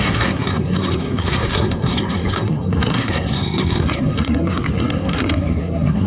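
Metal tent stakes clinking and jingling in a small bag as they are handled, a run of light irregular clicks with brief metallic rings, over a steady low rush.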